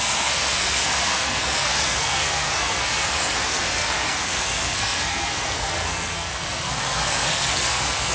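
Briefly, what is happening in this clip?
Motorway traffic on a wet road: a steady hiss of tyres on the soaked surface, with the low rumble of passing lorries and cars underneath.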